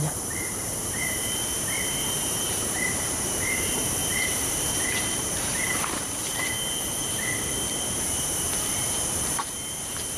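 Loud, steady high-pitched drone of forest insects, with a short chirp repeating about every two-thirds of a second until about seven and a half seconds in.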